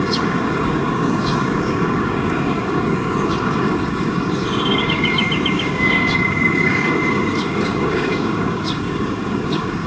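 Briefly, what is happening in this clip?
Small songbirds chirping and singing over a steady low hum of distant city traffic.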